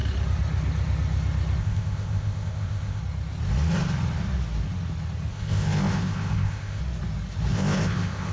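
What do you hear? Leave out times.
Porsche 718 Boxster/Cayman's turbocharged flat-four through an Fi Exhaust valved catback system.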